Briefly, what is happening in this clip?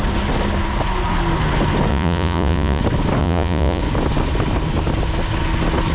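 Lotus Evora's V6 engine with heavy wind and road noise inside the cabin at high speed, the car slowing from over 100 mph.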